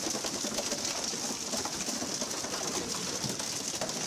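Steady hissing spray of the water sprinklers along a pole-and-line tuna boat's side, with scattered splashing on the sea surface.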